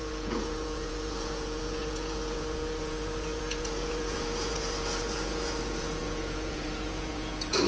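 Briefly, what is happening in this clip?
Piling rig's engine running steadily.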